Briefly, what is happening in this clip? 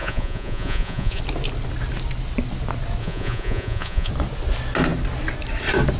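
Hand mixing rice and curry on a steel plate, with soft squishing and many small clicks, as curry is tipped from another steel plate onto the rice.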